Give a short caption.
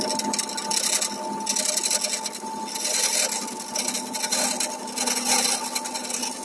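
Wood lathe running with a steady whine while a turning tool cuts a spinning poplar blank.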